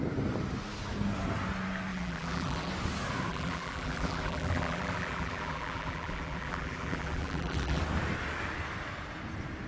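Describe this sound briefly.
Steady outdoor rumble of passing road traffic.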